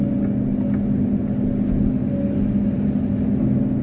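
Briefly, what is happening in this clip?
Kobelco SK250-8 hydraulic excavator's diesel engine running steadily under working load while the bucket digs mud, a constant low drone.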